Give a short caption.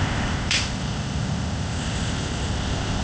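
Several short, sharp clicks at uneven intervals.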